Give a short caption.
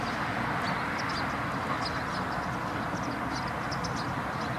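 Steady outdoor background noise, like a distant traffic hum.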